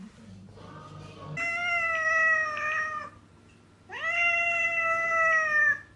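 Domestic cat meowing: two long, drawn-out meows, the second starting with a quick rise in pitch.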